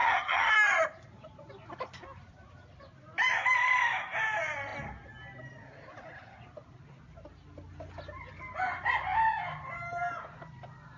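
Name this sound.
rooster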